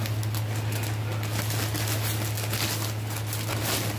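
Plastic packaging and fabric rustling and crinkling as clothing is handled, in many short crackles, over a steady low electrical hum.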